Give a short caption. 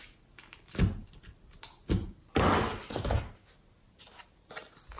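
Hands handling soft clay shapes, slime and loose sequins in a clear tub: irregular taps, thuds and crinkles.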